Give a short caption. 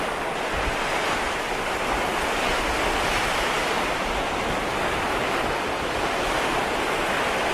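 Sea surf: waves breaking close to shore and washing back in a continuous, rushing wash that swells and eases gently.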